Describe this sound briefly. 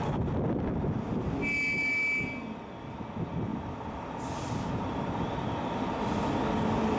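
Diesel engines of FDNY fire apparatus running in the firehouse bay under a steady city-street rumble as Engine 40 pulls out.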